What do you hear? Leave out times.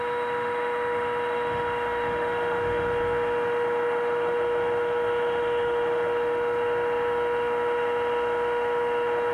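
Handheld mini rotary grinder running at a steady high whine while its bit cuts through PVC pipe, with a gritty rasp of the cut under the whine.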